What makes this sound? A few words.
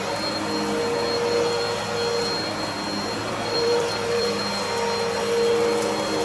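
vacuum cleaner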